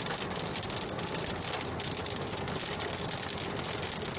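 Hail and heavy rain pelting a vehicle's roof and windshield, heard from inside the cabin as a dense, steady rattle of sharp taps. A couple of louder knocks stand out, one at the start and one near the end.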